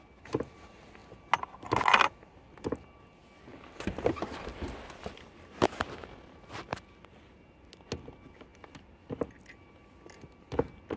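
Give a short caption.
Irregular clicks and clunks of a Toyota Corolla's floor gear shifter assembly being worked by hand, plastic and metal parts knocking.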